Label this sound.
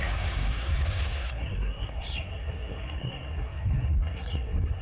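water, birds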